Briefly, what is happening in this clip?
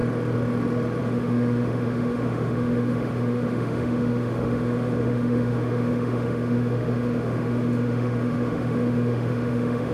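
Samsung microwave oven running with a steady hum while cooking popcorn.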